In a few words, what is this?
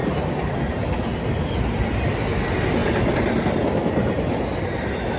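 freight train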